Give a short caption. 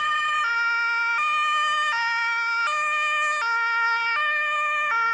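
German two-tone emergency sirens (Martinshorn) on ambulances passing with blue lights, switching evenly between a high and a low tone.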